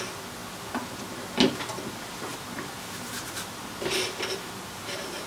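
A few small clicks and knocks of a circuit board being taken out of a metal helping-hands clamp and handled on a cutting mat, the sharpest knock about one and a half seconds in and a short cluster about four seconds in.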